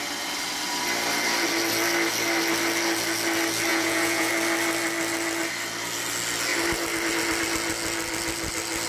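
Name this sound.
router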